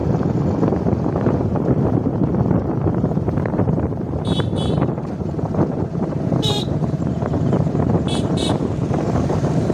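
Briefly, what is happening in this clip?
Motorbike riding along a road: steady engine and wind rush on the microphone.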